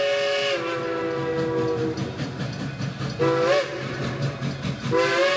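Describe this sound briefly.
Narrow-gauge K-28 steam locomotive's chime whistle sounding a long blast, a short one and another long blast, each sagging in pitch as it closes off.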